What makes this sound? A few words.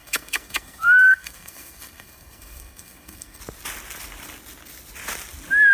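whistle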